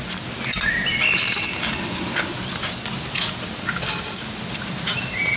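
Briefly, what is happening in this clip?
Savoy cabbage leaves being laid and pressed into an oiled non-stick frying pan: soft rustling and handling.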